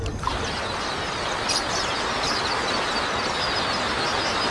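A huge flock of quelea calling: a dense, steady chorus of many small chirps.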